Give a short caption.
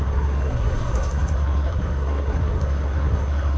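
Volvo VNL semi-truck driving on the road: steady engine drone and road noise.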